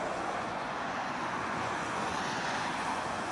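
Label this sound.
road traffic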